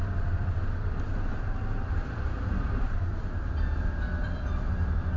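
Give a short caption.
Scania K320IB bus's nine-litre five-cylinder diesel engine running steadily under way, with a constant low drone and road noise and a few faint clicks.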